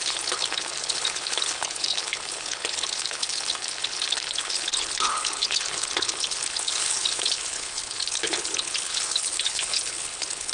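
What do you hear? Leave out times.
Coated chicken drumsticks deep-frying in hot oil in a metal wok: a dense sizzle thick with crackling pops, starting abruptly as the chicken goes into the oil.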